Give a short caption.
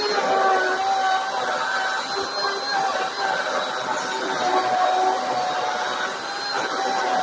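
Kobalt battery chainsaw's electric motor running with a steady whine.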